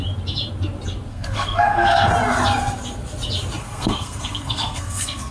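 A rooster crowing in the background about two seconds in, over small birds chirping on and off. About four seconds in there is a single sharp knock, a small plate set down on a wooden table.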